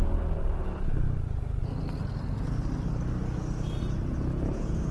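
Yamaha NMAX 155 scooter running under way, with steady engine and road noise. It is louder for the first two seconds, then settles to an even cruise.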